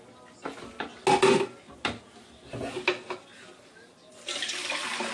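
A plastic pitcher and a mesh strainer clatter and knock a few times as they are handled, the loudest knock about one and a half seconds in. From about four and a half seconds, a steady rush of apple-beet juice being poured through the strainer into a pitcher.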